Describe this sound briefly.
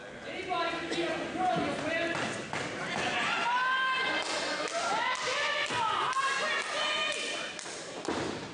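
Repeated heavy thuds of wrestlers' bodies and feet hitting the wrestling ring's canvas mat, mixed with people shouting.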